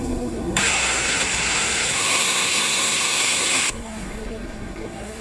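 Electric food processor motor running, chopping roasted tomatillos, cucumber, cilantro, garlic, lime juice and hot sauce into a puree. Its loudest, hissing stretch lasts from about half a second in to about four seconds in and cuts off abruptly, leaving a lower hum.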